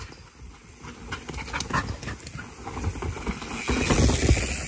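Mountain bike passing on a dirt and rock forest trail: knobby tyres rolling and knocking over rocks and roots, growing louder as it goes by about four seconds in, then fading.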